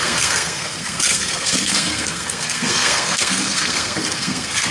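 Steady wash of sea water around a small outrigger fishing boat, with water trickling as a wet gill net is hauled in. Two sharp clicks come about a second and a half and nearly three and a half seconds in.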